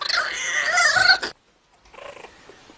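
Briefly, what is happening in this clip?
Kitten yowling as it play-fights with a puppy.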